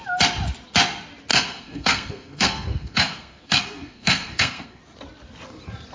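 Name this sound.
hammer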